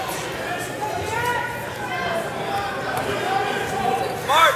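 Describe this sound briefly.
People talking in a large, echoing gymnasium.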